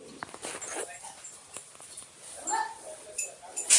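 A short animal call about two-thirds of the way in, among scattered clicks and knocks, with a sharper knock near the end.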